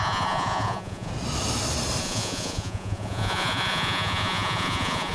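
A woman breathing slowly and deeply in and out while holding downward-facing dog: three soft breath sounds, each a second or two long.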